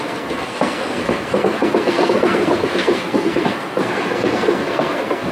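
Freight cars of a slow-moving train rolling past on flooded track, their wheels clicking and knocking over the rail joints. The run of clicks is thickest from about one and a half to three seconds in.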